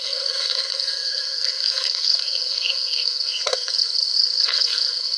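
Insects chirring steadily in a high band, with a few sharp clicks from hands working the graft as a durian scion is fitted into a slit in the rootstock stem; the loudest click comes a little before three and a half seconds in.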